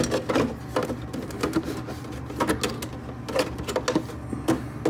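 A series of irregular plastic clicks and knocks as the body shell of a Traxxas TRX-4 Sport RC crawler is pressed and wiggled down onto its chassis and front bumper.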